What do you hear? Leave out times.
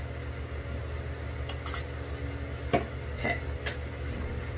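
Small handling sounds: a few light clicks and taps from a setting-spray bottle and makeup sponge being handled, over a steady low hum.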